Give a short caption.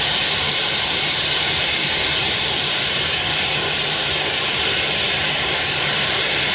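Jet engines of a Boeing 737-800, CFM56-7B turbofans, running at taxi power as the airliner rolls along the runway: a steady, even rushing noise with no change in pitch.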